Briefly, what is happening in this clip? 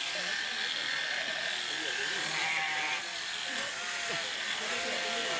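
Powered sheep shears buzzing steadily as a fleece is clipped off a sheep, with sheep bleating and people talking around it.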